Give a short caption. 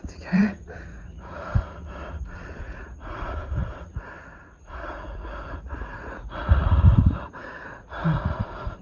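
A person breathing hard, gasping and panting in short repeated breaths, with scattered knocks and thuds from footsteps and handling of the camera.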